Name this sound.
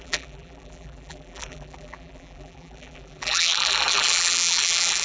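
angle grinder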